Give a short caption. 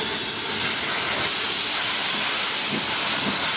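Steady hiss of steam from a passing steam locomotive, with the sound of its train of coaches running past.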